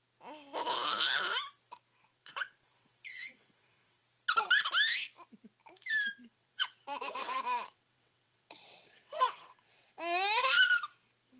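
Babies laughing, in about five separate bursts of high-pitched giggling with short pauses between.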